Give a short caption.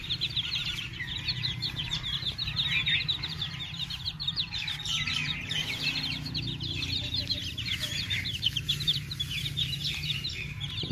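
A brood of chicks peeping constantly in quick, high chirps, with a mother hen clucking.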